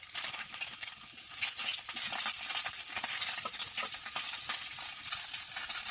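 Small fish sizzling and crackling as they fry in hot oil in a metal kadai, with a flat metal spatula stirring and scraping them around the pan.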